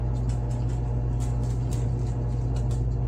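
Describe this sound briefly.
A puppy tugging a plush toy around in a soft dog bed: faint rustling and scuffing.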